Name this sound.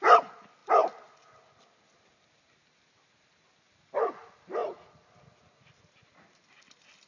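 dog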